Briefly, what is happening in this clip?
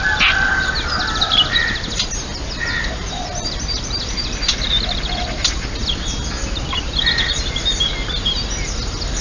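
Birds chirping and calling in woodland over a steady outdoor hiss.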